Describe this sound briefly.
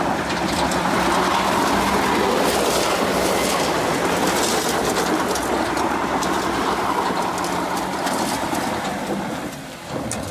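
2017 Nissan Frontier's four-cylinder engine revving hard and holding high while its tyres spin on loose gravel, with a steady spray of gravel throughout.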